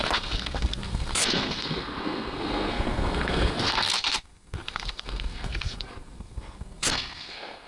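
Shotgun fired about four times over several seconds during duck pass shooting, two of the shots close together about three and a half seconds in.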